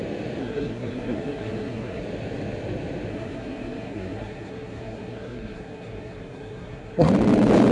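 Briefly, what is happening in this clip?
Steady rush of air around a glider's cockpit on the landing glide.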